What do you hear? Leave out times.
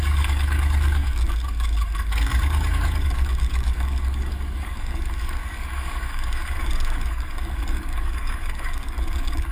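Truck driving along a dirt and gravel trail, heard from a camera mounted outside on its door.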